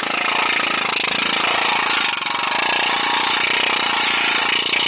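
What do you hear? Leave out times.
Planishing hammer running steadily as a sheet-metal fender panel is worked between its dies, smoothing out a shrunk area.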